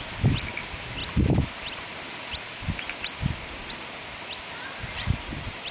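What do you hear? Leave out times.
Empty plastic water bottle knocked and crinkled by a sulphur-crested cockatoo's beak, giving a few dull knocks.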